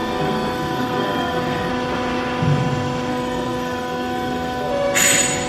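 Steady electric hum from a vertical hydraulic baler's motor and pump running, made of several even tones. About five seconds in comes a short, loud rustling noise as the sack of clothes is handled.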